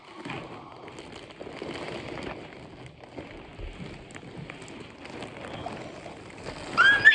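Thin plastic mailer bag crinkling and rustling as it is pulled and torn open by hand. About six and a half seconds in, a loud high-pitched excited squeal from a woman's voice, held briefly.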